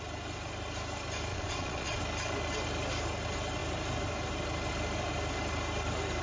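Off-road 4x4 vehicle engine running steadily with a low hum, under a steady high-pitched whine and a few faint clicks.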